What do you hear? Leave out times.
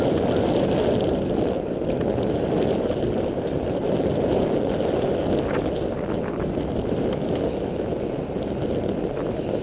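Steady wind rushing over the microphone of a camera moving along a street.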